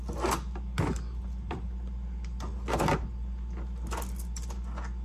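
A few soft clicks and rustles of handling, about four in all, over a steady low hum.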